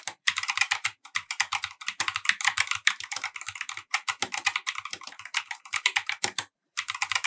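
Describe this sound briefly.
Continuous fast typing on a Corsair K70 RGB TKL OPX tenkeyless gaming keyboard with linear optical (OPX) switches: a dense, rapid clatter of keystrokes with a few brief pauses.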